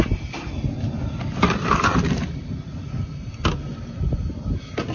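Cobs of corn being dropped into a large pot of boiling crawfish-boil water: several splashes and knocks, some in quick clusters, over a steady low rumble.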